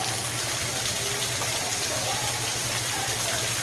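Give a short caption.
Steady rain falling on a wet gravel yard and a puddle, with a stream of water splashing into the puddle.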